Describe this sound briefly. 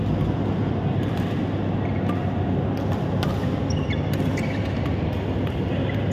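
Indoor badminton hall ambience: a steady hum of wall fans and room noise, with scattered sharp clicks and squeaks of rackets striking shuttlecocks and shoes on the courts.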